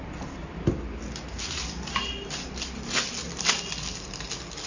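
Clear plastic bag of drone propeller guards being handled and pulled open, crinkling in short irregular bursts. There is a single knock about half a second in.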